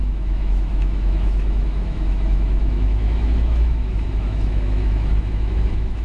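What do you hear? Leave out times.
Scania OmniCity N230UD double-decker bus heard from the upper deck.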